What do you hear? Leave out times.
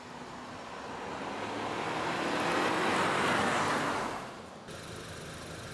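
A Volkswagen Polo drives up and past.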